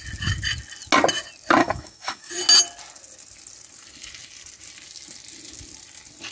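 Beans sliding off a plate into a frying pan of tomato and onion, then a metal spoon clinking sharply about four times before quieter stirring in the pan.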